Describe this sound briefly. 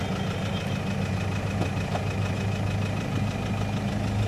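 A car tyre rolling over and crushing crunchy objects: several clusters of sharp cracking and crunching, over the steady hum of the car's idling engine.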